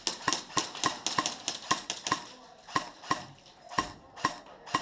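Airsoft gunfire: a rapid, irregular string of sharp cracks from semi-automatic shots and BBs, about three a second, with a duller thump about four seconds in.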